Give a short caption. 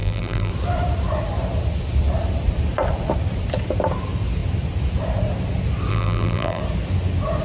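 Flint struck against a steel striker.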